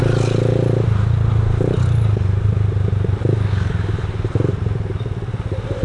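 A small automatic scooter's engine running as it rides through traffic, its note thinning about a second in. Short clatters and knocks are scattered throughout.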